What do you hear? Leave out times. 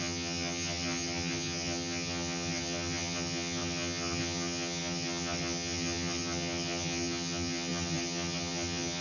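HighTex 71008R heavy-duty programmable bar-tacking machine stitching two ropes together: a few clicks as the ropes are clamped.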